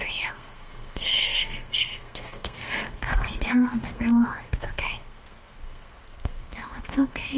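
A woman whispering, with short sharp clicks between phrases.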